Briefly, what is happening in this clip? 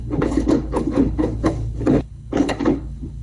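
Ratchet and socket tightening the door-handle mounting nut inside a C3 Corvette door.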